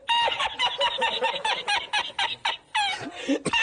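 A man's high-pitched, cackling laugh: a quick run of short, squeaky wheezing bursts, about five or six a second, pausing briefly near three seconds before a last burst.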